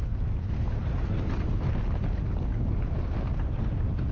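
Wind buffeting the microphone as a mountain bike rolls down a steep dirt trail, with steady tyre and ground noise and scattered short clicks and rattles from the bike.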